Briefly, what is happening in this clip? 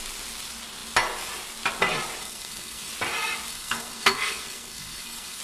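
Vegetables sizzling on a Blackstone flat-top griddle while metal spatulas scrape and clack against the steel plate, turning them. About eight sharp strikes come over a steady hiss, a few with a short metallic ring.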